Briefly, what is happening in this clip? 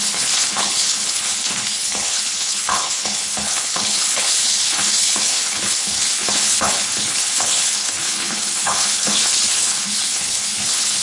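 Shallots, dried red chillies and cashew nuts sizzling in oil in a nonstick pan, stirred and scraped with a wooden spatula. Irregular short scraping strokes sound over a steady frying hiss as the mixture is sautéed until browned, ready for grinding into a paste.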